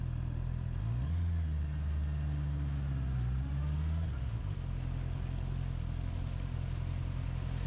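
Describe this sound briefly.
Honda CB650R's inline-four engine running under way, its note dipping and rising several times as the throttle opens and closes.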